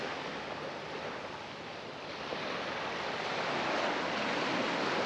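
Small sea waves breaking and washing up a sandy beach, a steady rush of surf that dips about halfway through and swells again toward the end.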